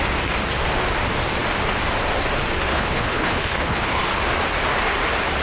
water tower tank drone, Torun Poland
playing the structural bars on the old water tank while it is raining outside